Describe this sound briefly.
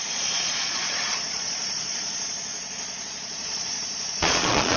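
Jasic Cut 100 plasma cutter on a CNC table, its arc hissing steadily as the torch cuts steel plate.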